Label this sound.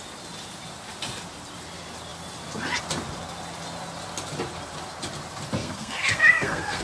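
cat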